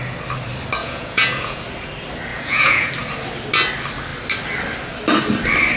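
Stainless-steel bowl and plate clinking and scraping as curry is scraped out of the bowl by hand, with scattered sharp metallic clicks and a loud clatter near the end as the bowl is set down on another steel bowl. A crow caws a few times in the background.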